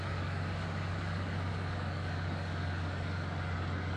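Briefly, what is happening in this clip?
Cat D6H Series II crawler dozer's six-cylinder Cat 3306 diesel running steadily as it pushes dirt with its blade.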